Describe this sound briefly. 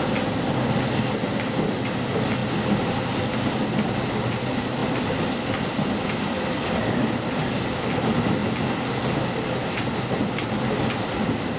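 A diesel railcar running on curved track, its wheels squealing with a high, steady screech over the rumble of the running gear.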